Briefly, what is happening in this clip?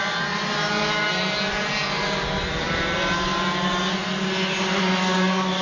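Several racing moped engines buzzing around a kart track at once, their overlapping high notes rising and falling as the riders accelerate and ease off through the corners.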